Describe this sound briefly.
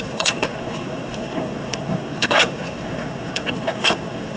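Scattered metal clinks and knocks of gas-range burner parts being handled and set down on a vintage Universal stove.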